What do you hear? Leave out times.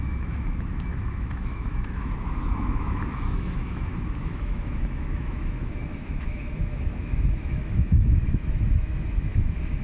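Steady city road traffic, a continuous low rumble of passing cars and trucks.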